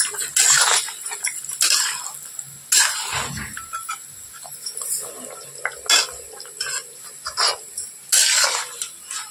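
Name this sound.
utensils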